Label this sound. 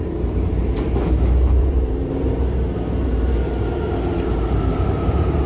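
train door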